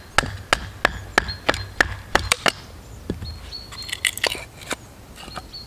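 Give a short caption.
A bushcraft knife being driven down into the top of a short round log to split it for kindling.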